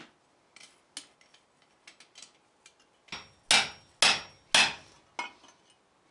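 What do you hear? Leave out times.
Blacksmith's hand hammer striking hot steel on an anvil. First come a few scattered blows and tool clinks.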